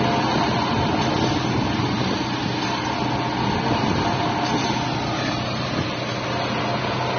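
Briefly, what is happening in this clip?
Plasser & Theurer 09-32 CSM track tamping machine working: its diesel engine and hydraulics make a steady machine drone with several held tones.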